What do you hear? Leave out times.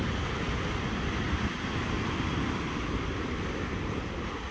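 Heavy surf of a rough sea whipped up ahead of a typhoon, waves breaking and washing in one after another, the noise swelling and easing as the sets come in. Wind buffets the microphone.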